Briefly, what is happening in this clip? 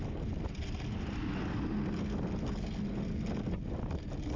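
Steady wind rush over the microphone and road noise from an electric scooter riding in city traffic, with the running engines of nearby cars. A faint low hum comes and goes beneath the noise.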